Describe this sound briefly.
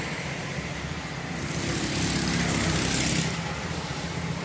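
Street traffic heard from a moving vehicle: a steady low engine-and-road rumble with motorcycles and cars passing.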